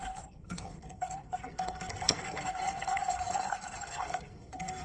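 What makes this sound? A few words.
whisk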